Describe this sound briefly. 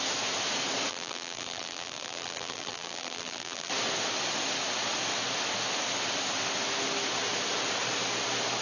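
Steady rushing, churning water on an Intamin river rapids ride, with white water foaming at the base of the lift's big spiral water screws. A faint steady hum runs underneath.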